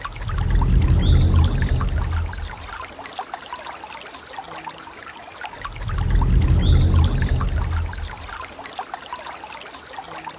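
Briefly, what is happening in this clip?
Looping end-card sound bed.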